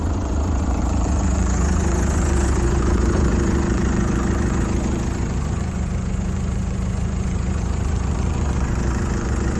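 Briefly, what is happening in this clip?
John Deere 5093E tractor's four-cylinder diesel engine idling steadily, its hum swelling and fading in level.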